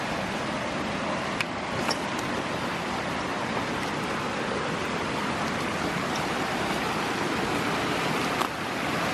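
Steady rush of a canyon creek running high with spring snowmelt runoff, with a few faint ticks about a second in and again near the end.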